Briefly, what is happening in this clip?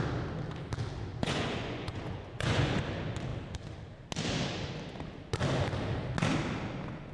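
Volleyballs being struck and bouncing on a hardwood gym floor.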